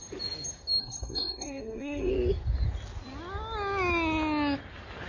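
Pet fox whining in drawn-out, wavering cries: a short cry about two seconds in, then a longer one about a second later that rises and falls.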